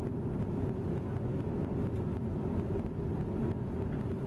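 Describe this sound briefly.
Steady cabin noise of a jet airliner in flight: a deep, even rush of airflow and engines heard from inside the cabin, unchanging throughout.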